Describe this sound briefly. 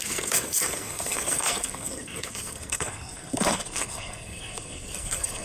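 Water hyacinth plants being broken apart by hand: irregular snaps and rustles of the fleshy stems and leaves, about eight in all.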